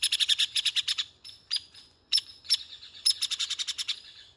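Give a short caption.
Hairy woodpecker calling.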